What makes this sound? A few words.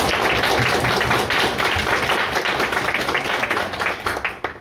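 applause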